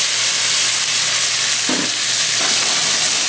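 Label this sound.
frying pan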